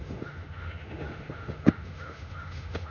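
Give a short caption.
Squirrel barking.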